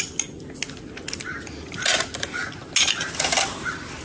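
Hard plastic toy farm vehicles being handled and knocked together: a scatter of small clicks and knocks, the sharpest about two and three seconds in.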